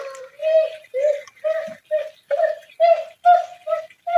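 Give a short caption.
Domestic chickens calling: a rooster crowing.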